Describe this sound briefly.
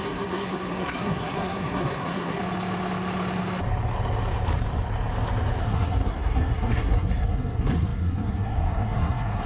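Tractor engine running steadily as it drives a Jansen TBG-300 PTO earth auger boring into the ground.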